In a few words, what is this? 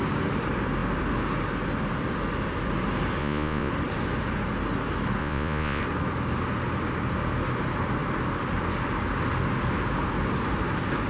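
jet engine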